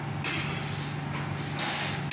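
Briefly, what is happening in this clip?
A few clanks and scrapes of stainless-steel kitchen pans as cooked food is scooped out of a tilting braising pan into a steel hotel pan.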